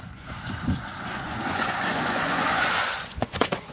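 Skateboard wheels rolling fast down a sandy dirt track, a rushing noise that grows louder as the board approaches and then fades, followed about three and a half seconds in by a quick cluster of thuds and scrapes as the rider and board crash onto the dirt.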